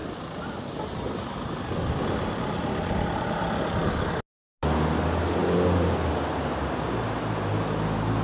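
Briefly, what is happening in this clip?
Town road traffic.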